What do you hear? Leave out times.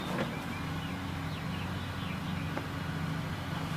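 A steady low hum.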